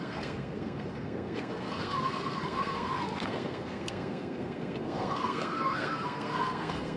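Spinning fishing reel whining in two wavering bursts as line is worked against a hooked fish, with a couple of sharp clicks in between, over steady wind noise.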